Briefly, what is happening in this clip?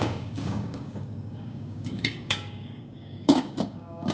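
Irregular knocks and clatters of hard plastic on a tiled floor as a vacuum cleaner hose and wand are handled.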